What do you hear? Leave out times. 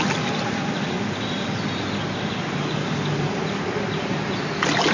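Water splashing at the surface as a hooked fish thrashes beside the fishing pole, in two bouts.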